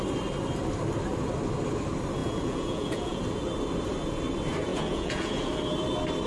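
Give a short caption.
Steady low rumble of street traffic and roadside bustle, with a few light clinks of steel plates and utensils.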